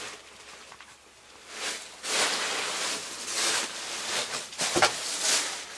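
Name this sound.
footsteps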